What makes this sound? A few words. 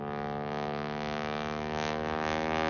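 airplane engine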